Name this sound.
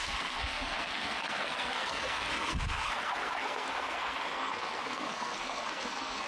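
stream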